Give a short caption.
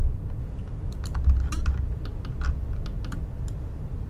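Computer keyboard and mouse clicks, scattered and irregular.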